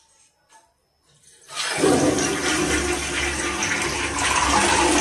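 Toilet flushed with its tank lever: after a near-silent start, water rushes loudly into the bowl about two seconds in and keeps running steadily.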